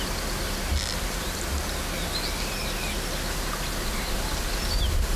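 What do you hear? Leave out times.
Forest ambience: scattered short bird chirps over a steady low rumble.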